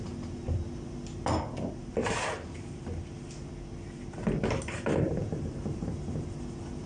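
Stainless steel sieve, plastic mixing bowls and a glass cup clattering as they are handled and knocked against a plastic basin: five sharp knocks with a short ring, two pairs about half a second apart.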